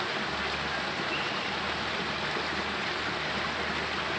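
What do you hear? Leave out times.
Spring water pouring from a cave mouth down a small rocky cascade into a pool: a steady, even rush of falling and splashing water.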